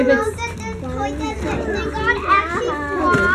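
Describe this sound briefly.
Young children chattering in high-pitched, excited voices.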